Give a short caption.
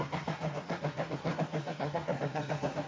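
Queensland Railways BB18¼ class 4-6-2 steam locomotive working past with rapid, steady exhaust beats.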